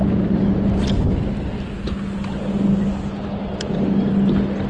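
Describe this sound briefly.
A distant boat engine hums steadily, swelling and fading, over wind and water noise. A few light clicks come from the spinning rod and reel being handled.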